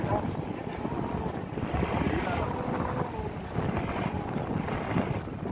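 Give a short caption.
People talking over the steady running of a fishing boat's engine, with scattered knocks and clicks from work on deck.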